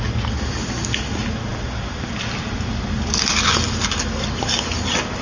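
Close-up crunching and chewing of a mouthful of crisp apple ber (Indian jujube): scattered crisp clicks, with a denser crackly burst about three seconds in, over a low steady hum.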